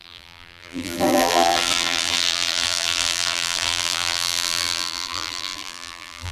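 Toilet flushing: a loud rush of water starts about half a second in and tapers away over several seconds, with a short low thud near the end.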